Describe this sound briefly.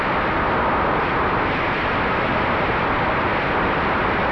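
Onboard recording of a Ritewing Mini Drak flying-wing FPV plane in flight: a loud, steady rush of wind over the camera's microphone mixed with the electric pusher motor and propeller, with a faint steady whine underneath.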